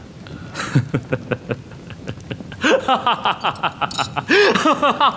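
A man laughing: soft, breathy chuckles start about a second in and break into loud, rapid, rhythmic ha-ha laughter about three seconds in.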